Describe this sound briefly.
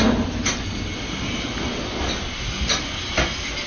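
Yard work noise.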